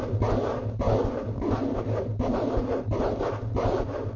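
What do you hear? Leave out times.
Fingers scratching and rubbing a foam microphone windscreen held right against the mic: a rapid, continuous run of scratchy strokes over a steady low hum.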